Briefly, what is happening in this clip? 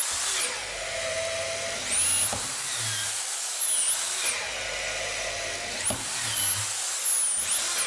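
Cordless drill boring a row of holes through a 2-inch-thick sawn timber joist with a 22 mm Irwin 6X tri-flute auger bit.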